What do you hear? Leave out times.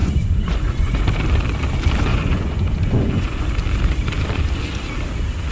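Wind rushing over the microphone with the low rumble of a mountain bike rolling over a dirt trail, steady and loud.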